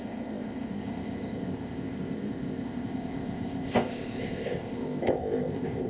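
Heavy truck's diesel engine idling with a steady, even hum, and two short sharp knocks past the middle.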